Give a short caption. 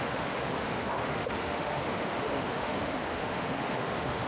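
Shallow creek water running steadily, with a few light splashes now and then.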